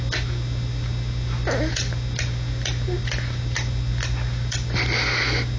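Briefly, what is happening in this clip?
A series of sharp clicks.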